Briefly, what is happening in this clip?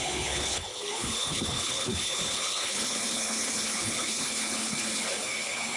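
Cordless drill-driver driving screws into pallet-wood boards.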